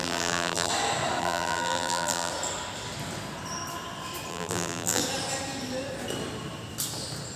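A football being kicked and bouncing on an indoor court in a large hall, heard as a few sharp knocks over players' voices.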